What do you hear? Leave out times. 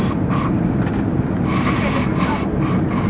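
Steady low rumble of cabin noise inside a Qantas Airbus A330 as it taxis after landing, from the engines at idle and the wheels rolling.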